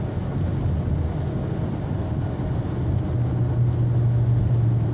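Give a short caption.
Interior of a 2020 Gillig BRT hybrid-electric city bus under way: a steady drivetrain hum and road noise with rattling from the cabin fittings.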